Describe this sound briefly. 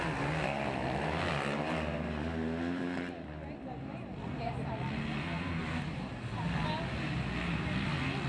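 Several dirt bike engines racing around a dirt track, revving up and falling off again and again as the bikes pass close by and pull away.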